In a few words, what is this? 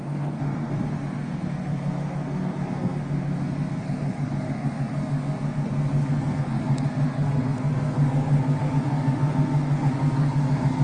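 car engine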